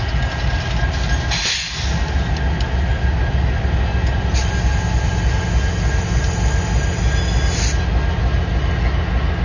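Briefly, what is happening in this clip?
Freight train cars rolling past with a steady low rumble of wheels on rail.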